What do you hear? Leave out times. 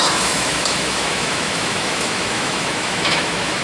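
Metal ladle-spatula clinking against a wok several times while meat miso is stirred and tossed.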